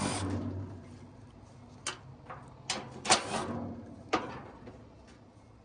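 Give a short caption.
Milwaukee M12 cordless driver running in short bursts, backing the screws out of a metal condenser fan grille.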